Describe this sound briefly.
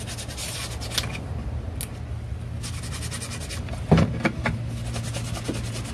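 Nail file rubbing back and forth by hand to sand small details, in several spells of quick rasping strokes.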